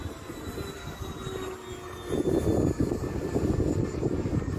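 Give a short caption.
E-flite Habu STS electric ducted-fan RC jet flying overhead: a faint high whine that falls slowly in pitch as it passes.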